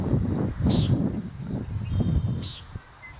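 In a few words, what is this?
nighthawk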